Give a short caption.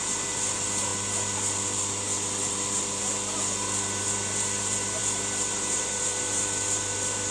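Steady machine drone with several constant whining tones, from the hoisting machinery lifting the tower cross on its steel cables; it holds level and pitch throughout.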